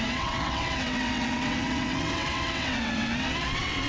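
BetaFPV Cinelog 35 cinewhoop's motors and ducted propellers whining as the drone flies. The pitch holds, then slides up and down with the throttle, with several close tones from the different motors.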